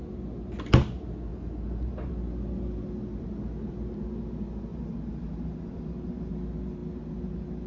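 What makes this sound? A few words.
hum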